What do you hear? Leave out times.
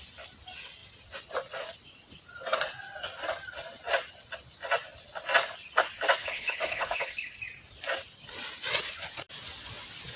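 Steady high-pitched drone of insects, with scattered sharp clicks and knocks.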